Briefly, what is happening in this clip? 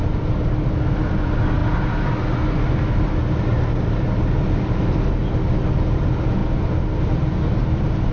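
Four-axle dump truck running on the road, a steady low drone of engine and road noise with a constant hum.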